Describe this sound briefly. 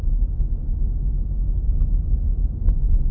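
A car driving along a country lane.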